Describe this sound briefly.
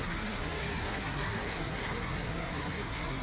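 Yamaha FZ1 sport bike's inline-four engine running at road speed.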